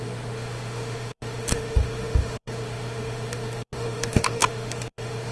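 Steady electrical hum with a few soft knocks about one and a half seconds in and a short run of sharp clicks past the middle. The sound cuts out briefly about every second and a quarter.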